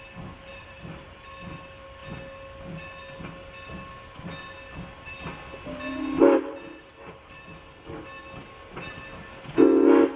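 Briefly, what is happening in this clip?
1906 Baldwin 4-8-0 steam locomotive No. 475 working toward and past the listener.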